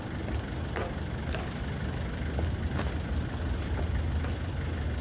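London black cab's diesel engine idling: a steady low rumble, with a few faint clicks over it.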